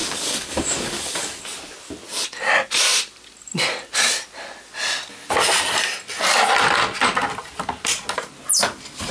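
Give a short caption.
Irregular knocks, clatters and rustles of someone rummaging by hand, lifting, moving and opening things, among them a wooden box on wooden bed slats.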